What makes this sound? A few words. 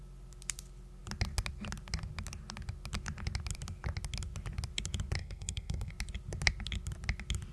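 ASMR clicks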